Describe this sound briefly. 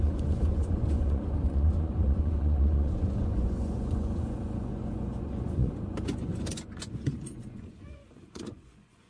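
Pickup truck driving, heard from inside the cab: a steady low rumble.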